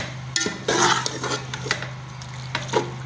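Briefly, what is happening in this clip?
A long perforated metal skimmer scraping and clinking against the inside of a large metal pot as chicken and vegetables are stirred together. The clicks and scrapes come irregularly, over a steady low hum.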